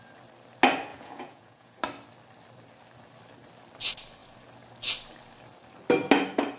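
Spatula scraping and stirring through a pan of chicken curry with potatoes and carrots: about five short scrapes over a faint simmering sizzle.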